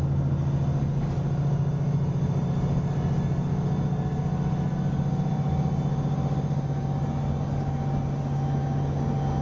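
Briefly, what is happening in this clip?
VDL SB200 single-deck bus's diesel engine and drivetrain running steadily at road speed under hard driving, heard from inside the passenger saloon, with a steady high whine over the low engine note and road noise.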